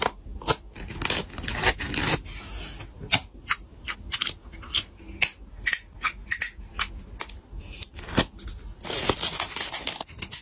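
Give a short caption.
Close-up taps and clicks of small plastic and paper toy pieces being handled and set down, many sharp ticks in quick succession.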